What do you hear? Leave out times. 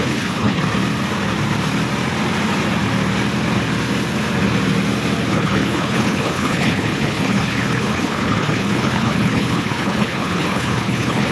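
Sonalika DI-50 RX tractor's diesel engine running steadily as the tractor works through a flooded, muddy paddy field, heard close up from the driver's seat.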